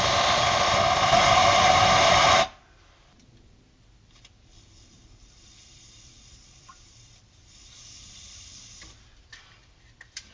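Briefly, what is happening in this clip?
Handheld gas blowtorch burning steadily as it heats the rusted mounting ring of a garbage disposal to free seized mounting screws.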